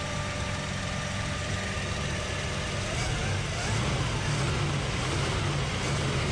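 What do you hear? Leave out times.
Chevrolet small-block V8 engine in a 1964 El Camino idling quietly and steadily under the open hood.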